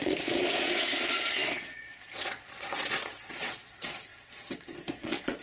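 Gravel poured in a loud rattling rush onto a plastic-covered seat as a weight for about a second and a half, followed by scattered clicks and knocks of stones settling and dropping onto the concrete floor.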